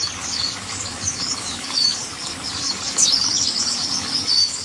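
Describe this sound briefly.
Mountain white-eye (Zosterops montanus) singing: a fast, unbroken, high-pitched twittering of short notes sweeping up and down, with no real pauses.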